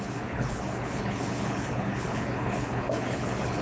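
Marker pen writing on a whiteboard: a run of short, uneven scratchy strokes as a word is written out.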